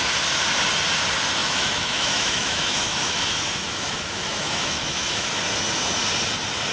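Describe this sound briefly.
McDonnell Douglas MD-83 airliner's rear-mounted jet engines running with a steady, loud whine as the jet moves along the runway.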